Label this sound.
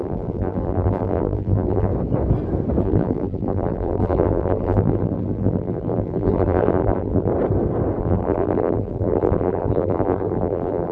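wind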